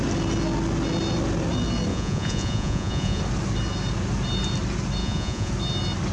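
Reversing alarm beeping about every two-thirds of a second over the steady low rumble of heavy diesel engines. The beeps grow louder about two and a half seconds in.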